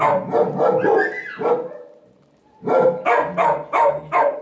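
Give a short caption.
Shelter dogs barking in repeated bouts.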